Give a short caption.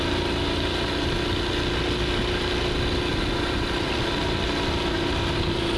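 Honda Super Cub C50's small four-stroke single-cylinder engine running steadily as the bike cruises, with wind rumble on the microphone.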